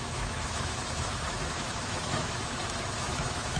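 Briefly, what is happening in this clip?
Chicken and diced vegetables sizzling and simmering in their own juices in a frying pan.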